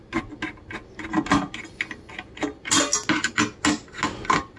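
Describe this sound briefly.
Screwdriver tightening the spring-loaded mounting screws of a Thermalright Peerless Assassin 120 SE CPU cooler onto its AM5 bracket, making a run of irregular metallic clicks and ticks, a few of them louder.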